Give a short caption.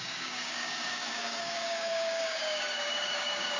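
Hand-held power drill driving screws overhead into the ceiling through a plywood rack. It runs in several long stretches and one short burst, and its motor whine sinks in pitch through each run as the screw draws in under load.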